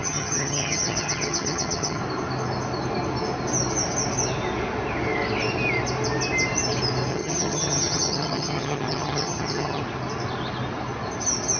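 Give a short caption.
Several songbirds singing in a dawn chorus.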